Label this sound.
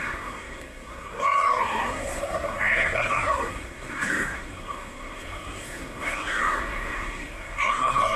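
cat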